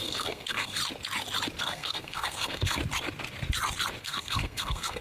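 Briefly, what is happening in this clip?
Soft freezer frost ice being bitten and chewed close to the microphone: a dense run of crisp crunches.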